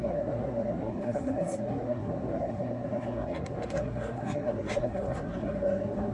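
Small clicks and scrapes of a metal belt buckle and the belt's strap being threaded and fastened at the waist, over a steady background hum.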